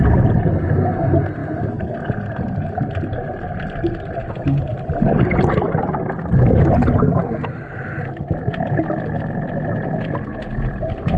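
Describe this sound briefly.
Scuba diver breathing through a regulator underwater.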